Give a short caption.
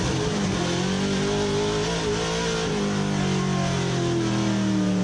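Race truck's engine heard from inside the stripped cabin under way.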